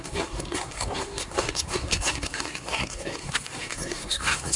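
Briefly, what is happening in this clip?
Close-miked eating: chewing and wet mouth sounds with many sharp clicks, as rice is eaten by hand from a steel plate. A steady low hum runs underneath.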